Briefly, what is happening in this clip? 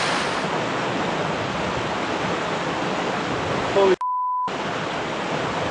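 Fast mountain creek rushing over rocks, a steady wash of water noise.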